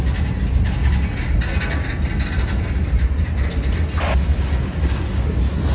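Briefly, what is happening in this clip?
Freight cars of a CSX manifest train rolling past: a steady low rumble of steel wheels on the rails, with a few brief metallic clanks.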